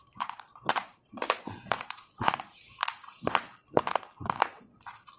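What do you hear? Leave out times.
Raw uncooked rice grains being chewed close to the microphone.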